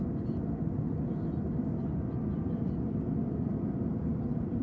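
Steady airliner cabin noise inside an Airbus passenger cabin: an even, low rumble of engines and airflow.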